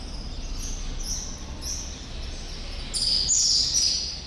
Tikamgarh, Madhya Pradesh, Inde - Birds ballet
Inside the King's cenotaph, one can hear a ballet of birds coming in and out.
Uttar Pradesh, India